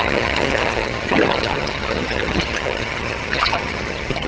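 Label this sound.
water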